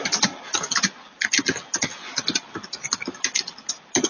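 Typing on a computer keyboard: a quick run of key clicks, with a short pause a little over a second in, stopping just before the end.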